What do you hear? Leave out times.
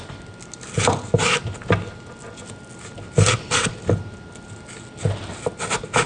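Knife slicing a black radish into slivers on a wooden cutting board: crisp cuts, some single and some in quick runs, with short pauses between.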